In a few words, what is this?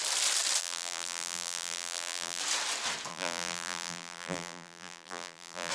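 plastic packaging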